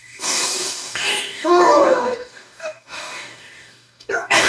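Women's pained laughter and gasps as a black peel-off face mask is torn from the skin and hair: a sharp hissing breath, then a falling cry, and a loud burst of laughter near the end.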